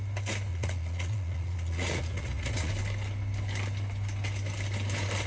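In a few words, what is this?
paper bag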